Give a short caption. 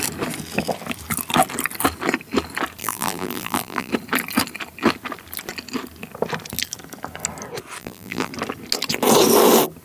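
Close-miked eating sounds: chewing of spicy tteokbokki rice cakes and fried vegetable tempura, a steady run of small mouth clicks.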